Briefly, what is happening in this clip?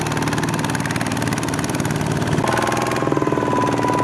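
Single-cylinder diesel engines of Kubota two-wheel walking tractors running steadily under load as they pull loaded rice trailers through mud. The sound shifts abruptly a few times.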